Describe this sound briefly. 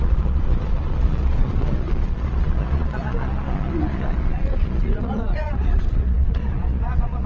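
Bus engine and road noise with passengers' voices inside the cabin.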